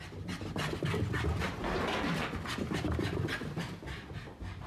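Jack Russell terrier in a bout of zoomies, panting fast in quick rhythmic breaths while its paws thud on carpet as it runs, loudest through the middle.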